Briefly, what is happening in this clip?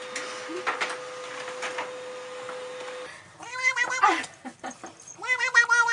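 A steady hum with scattered light clicks and taps.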